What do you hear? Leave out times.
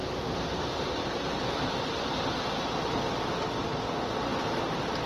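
Steady low rumble and hiss inside a car driving on a rain-soaked road in heavy rain: engine and tyre noise mixed with rain and road spray.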